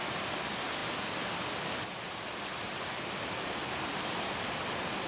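Rows of small fountain jets of the Hundred Fountains at Villa d'Este splashing into a long stone channel: a loud, steady rush of water that starts suddenly.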